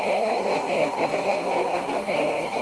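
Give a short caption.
Copper coil jet alcohol stove burning steadily under a pot of water that is close to the boil, a constant rushing flame noise.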